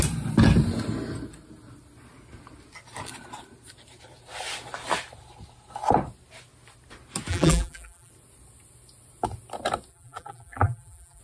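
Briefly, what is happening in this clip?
18-gauge staple gun driving 1-inch staples through a plywood base into plywood cleats.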